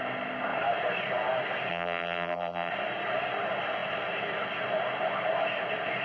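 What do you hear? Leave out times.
CB radio speaker receiving a weak long-distance skip signal on channel 19.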